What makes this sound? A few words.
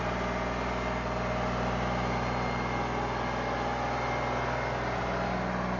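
diesel engine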